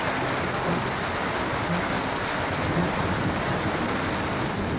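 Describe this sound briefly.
Heavy rain pouring down steadily, with runoff streaming off the edge of the roof overhead.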